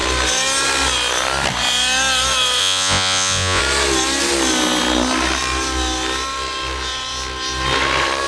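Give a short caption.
O.S. 105 nitro glow engine with Powerboost tuned pipe in a Velocity 90 RC helicopter, running hard in aerobatic flight, its pitch swinging up and down without a break as the rotor loads and unloads. The engine is running a little rich yet still pulling strongly.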